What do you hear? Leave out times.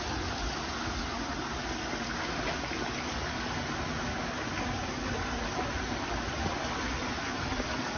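Running water trickling steadily, as from a garden stream feeding a pond.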